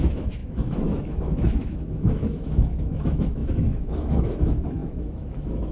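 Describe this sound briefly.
Long Island Rail Road electric commuter train running at speed, heard from inside the passenger car: a steady low rumble with scattered clicks of the wheels over the rails.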